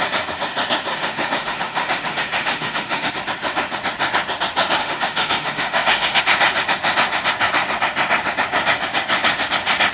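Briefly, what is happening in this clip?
Two narrow-gauge Mikado steam locomotives, a Rio Grande K-37 leading a K-36, working hard upgrade. Their exhausts beat rapidly and grow louder as the double-headed train draws nearer.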